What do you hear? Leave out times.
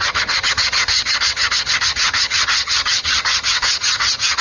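Sandpaper rubbed by hand over a reclaimed cherry and poplar box and its lid in quick back-and-forth strokes, smoothing the wood for finishing.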